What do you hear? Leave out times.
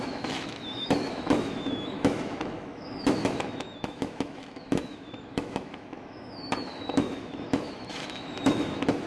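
Aerial fireworks going off in quick succession: many sharp bangs overlapping, with repeated whistles that fall in pitch.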